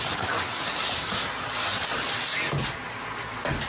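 Cardboard record mailer being pulled open along its tear strip and the LP slid out: quiet rustling and scraping of cardboard, with two short clicks in the second half.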